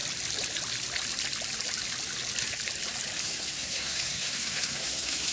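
Water steadily trickling and splashing into a garden pond.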